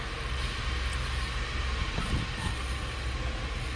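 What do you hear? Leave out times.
Boat engine running, a steady low rumble with a faint constant whine above it.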